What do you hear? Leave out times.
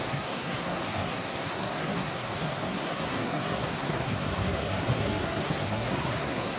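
Small mountain waterfall rushing steadily into a plunge pool.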